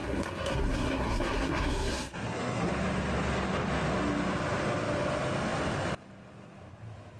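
Demolition of a concrete wall by an excavator: irregular knocks and cracking concrete over a low rumble, for about two seconds. Then a steadier heavy-machine engine noise, which drops sharply to a faint hiss about six seconds in.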